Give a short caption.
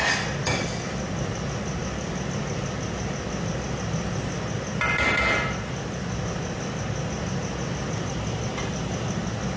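Metal ladle scraping and clinking against a frying pan as cooked rice is scooped out and served, in several short bursts.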